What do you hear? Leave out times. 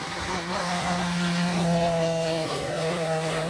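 Mitsubishi Lancer Evolution hill-climb car's turbocharged four-cylinder engine driven hard on a closed mountain road. The engine note climbs steadily through the revs and drops back between stretches.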